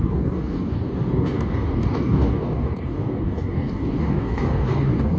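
Long Island Rail Road train approaching along elevated track from a distance: a steady low rumble that grows slightly louder, with a few faint ticks and a faint high whine in the second half.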